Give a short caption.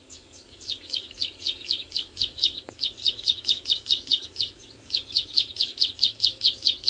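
Raptor nestlings calling from the nest.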